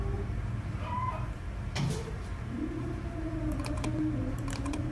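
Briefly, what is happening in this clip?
Computer mouse clicks.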